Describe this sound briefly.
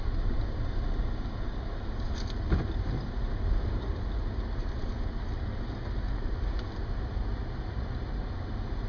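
Low, steady rumble of a truck's engine and tyres heard from inside the cab as it turns and drives off.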